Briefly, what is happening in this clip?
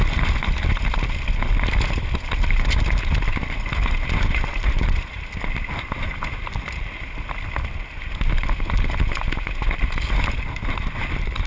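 Mountain bike bouncing down a rocky trail: a constant low rumble and clatter of tyres and frame over loose stones, with wind buffeting the microphone.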